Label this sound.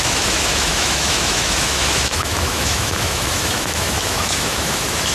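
rain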